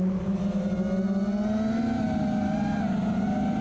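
FPV racing quadcopter's four iFlight Xing 2207 1800kv brushless motors and propellers whining on a 6s battery, heard from the quad's onboard camera. The pitch dips slightly just after the start, then climbs near the end as the throttle rises.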